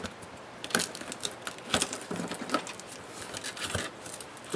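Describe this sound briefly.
Irregular clicks, scrapes and rustling of hands taking apart a laptop's display lid: small metal hinge parts and cables handled and tape pulled off the plastic back cover.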